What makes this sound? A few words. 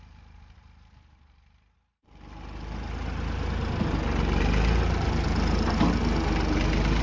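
tractor engine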